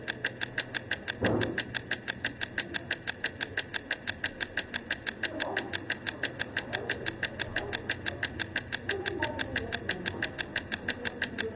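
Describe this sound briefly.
Wrangler Blue Bell wind-up egg timer running down.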